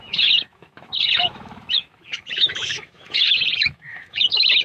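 A flock of budgerigars chattering in short, high chirps, about one or two a second.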